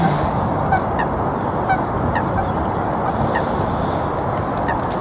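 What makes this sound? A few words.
bird calls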